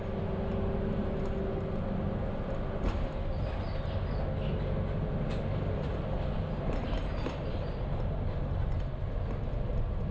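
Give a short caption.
Mercedes-Benz OF 917 medium bus's front-mounted diesel engine and road noise heard from the driver's cabin while driving, a steady low drone with scattered rattles and knocks from the cabin.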